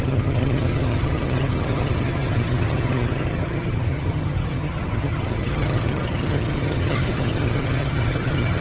Fuxinggang, Taipei - Construction noise
Construction noise, Being filled and paved road, Binaural recordings, Sony PCM D50 + Soundman OKM II
Taipei City, Taiwan, October 2013